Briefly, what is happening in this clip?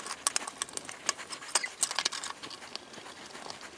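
Small metal parts handled by hand: a U-bolt and linear bearing being fitted onto the metal Y-carriage plate of a Prusa i3 MK3 kit.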